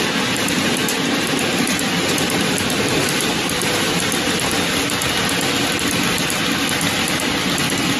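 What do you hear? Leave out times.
N gauge model train running on the layout track: a steady whirr with a rapid, irregular patter of small clicks from the wheels on the rails.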